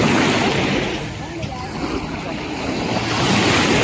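Small sea waves washing and splashing close to the microphone, swelling louder about half a second in and again near the end, with wind rumbling on the microphone.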